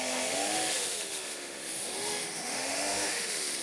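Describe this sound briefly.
Petrol brush cutter (string trimmer) cutting meadow grass.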